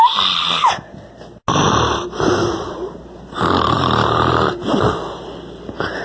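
A child's voice imitating snoring: about four or five drawn-out, breathy snores with short pauses between them, after a brief high-pitched vocal cry at the start.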